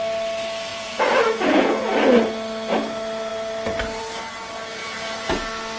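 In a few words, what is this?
window vacuum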